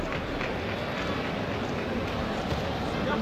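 Boxing arena ambience: a steady crowd murmur with faint, irregular light taps of the boxers' feet on the ring canvas.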